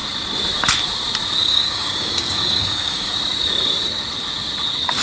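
Crickets chirping in a faint, steady high-pitched chorus. A few sharp snaps cut in, one about a second in and several near the end.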